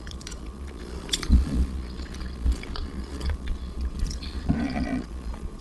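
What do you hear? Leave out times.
Close-miked chewing and mouth sounds of someone eating macaroni and cheese.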